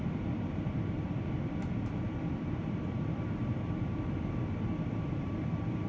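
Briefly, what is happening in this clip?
Boeing 777-300's Rolls-Royce Trent 800 turbofans running steadily at climb power after take-off, heard inside the cabin as a deep, even rush with a steady whine on top.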